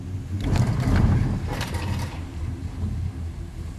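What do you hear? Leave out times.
Steady low hum inside a moving gondola lift cabin.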